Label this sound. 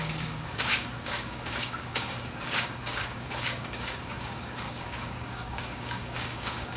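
foil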